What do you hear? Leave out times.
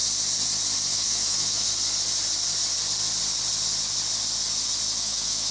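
Loud, steady chorus of crickets and cicadas, a dense high-pitched buzz that runs without a break.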